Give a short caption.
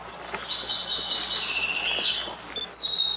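Several songbirds singing and calling at once.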